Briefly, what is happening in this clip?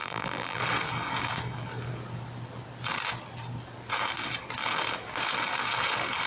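Stick-welding arc from an electrode fed straight from a 24-volt solar panel string, crackling and sputtering in bursts.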